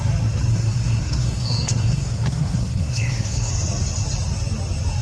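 Outdoor ambience: a steady low rumble with a few short, high chirps from small animals, a sharp click about two seconds in, and a brief hiss a little after three seconds.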